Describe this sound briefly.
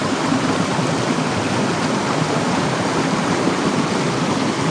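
Shallow rocky river flowing, a steady rush of water.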